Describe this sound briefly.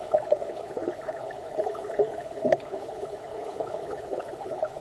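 Flowing stream water heard underwater through a submerged camera: a steady, dull rush with frequent small pops and crackles.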